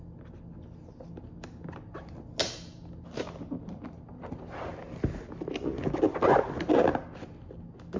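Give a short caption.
Aluminium laptop stand parts being handled and lifted out of a cardboard box with a foam insert: scattered light taps, clinks and scrapes of the metal, with rubbing of foam and cardboard.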